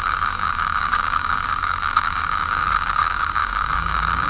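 A stopped vehicle's engine idling, heard through a dashcam microphone with a steady hiss over it. Near the end a deeper engine rumble swells.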